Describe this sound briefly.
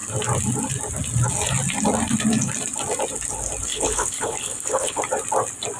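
Chicken nuggets shallow-frying in a little hot oil in a pan: faint, irregular crackling and popping over a soft hiss.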